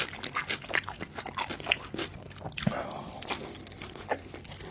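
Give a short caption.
Close-miked eating of a double bacon cheeseburger: bites and continuous chewing, full of small crunches and wet mouth clicks throughout.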